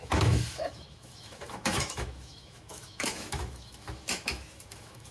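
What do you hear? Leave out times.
Removable power supply module being pulled out of a tower server's metal bay: a series of metal clunks and scrapes.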